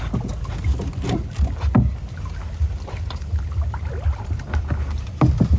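Sounds of a small boat on the water: a few scattered knocks and splashes over a steady low rumble.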